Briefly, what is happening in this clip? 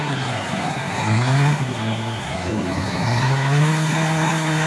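Pickup truck engines in a demolition derby revving hard, their pitch rising and falling again and again as the trucks reverse and charge, with a few sharp bangs of the trucks colliding.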